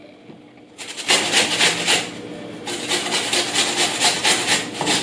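Raw peeled potato being grated on a flat handheld metal grater: quick, rhythmic rasping strokes, several a second, starting about a second in.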